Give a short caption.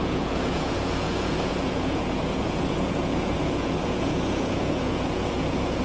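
Scania coal-hauling truck pulling a double side-dump trailer, its diesel engine running steadily as it moves slowly through mud.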